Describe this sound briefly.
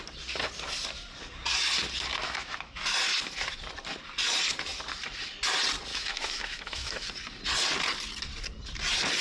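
A homemade knife blade ground from a saw blade slicing through sheets of paper again and again.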